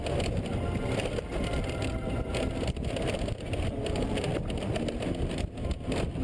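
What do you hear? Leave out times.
Honda GoldWing GL1500 flat-six running steadily on the move over a gravel track, mixed with wind buffeting on the helmet-mounted camera.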